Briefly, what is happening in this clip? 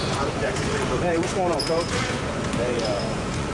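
Basketballs bouncing on a hardwood court as several players dribble and shoot, with repeated short thuds and scattered short high squeaks, over a steady low rumble and voices echoing in a large hall.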